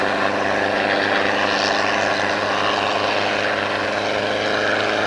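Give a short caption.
Light piston helicopter's engine and rotor running steadily as it lifts off and flies past.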